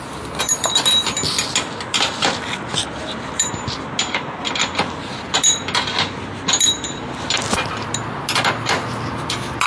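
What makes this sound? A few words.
washing machine foot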